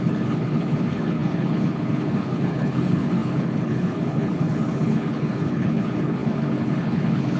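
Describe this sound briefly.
Cabin noise inside an Airbus A330-300 airliner as it taxis: a steady, even drone with a few faint steady whining tones above it.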